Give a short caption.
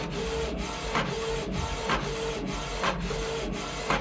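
Canon PIXMA TS3160 inkjet printer printing a page.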